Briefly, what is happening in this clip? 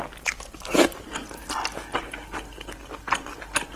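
Close-miked mouth sounds of a person eating a filled flatbread wrap and spicy stew: a steady run of chewing with crunches and small mouth clicks, and several louder bites scattered through.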